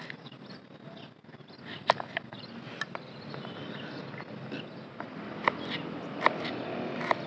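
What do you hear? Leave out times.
Small knife slicing garlic cloves and shallots on a small wooden cutting board.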